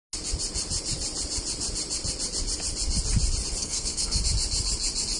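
A steady, high-pitched insect chorus with a fast, even pulse, starting just under half a second in after a brief silence, with a low rumble underneath.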